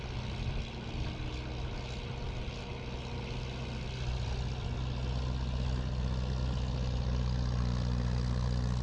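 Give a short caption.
Case 830 tractor engine running steadily at an even working speed while driving its snowblower.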